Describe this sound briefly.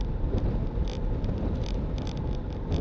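Loud, steady wind noise on the microphone of a road bike descending at about 50–55 km/h, with road rumble underneath. Frequent irregular clicks and rattles are heard throughout.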